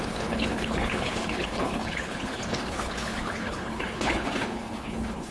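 Tomato stew frying in oil in a pot, with faint bubbling and crackling. About four seconds in a glass pot lid clinks onto the pot, and the frying then sounds quieter.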